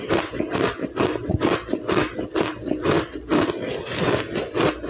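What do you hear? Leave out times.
Close-up chewing of powdery, blender-crushed ice.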